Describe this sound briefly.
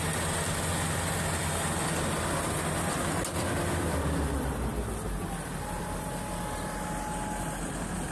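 FMWORLD Ruilong combine harvester's diesel engine running steadily under load, with the threshing and conveying machinery adding a broad mechanical din.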